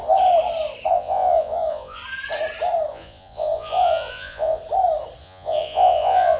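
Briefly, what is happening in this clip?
Spotted doves cooing.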